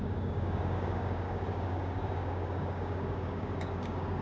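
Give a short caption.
Steady low cabin hum of a stationary Transwa WDA-class diesel railcar.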